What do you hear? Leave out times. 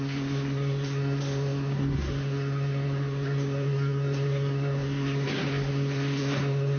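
Steady low electrical hum.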